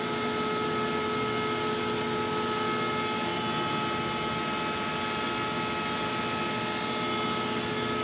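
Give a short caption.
Steady hum and fan noise from running electrical equipment in a solar plant's inverter and switchgear room: an even hiss with several steady whining tones.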